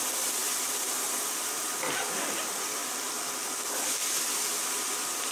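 Diced onion, celery and sweet peppers sizzling steadily in hot oil and butter in a skillet, the hiss starting as the vegetables are scraped into the pan.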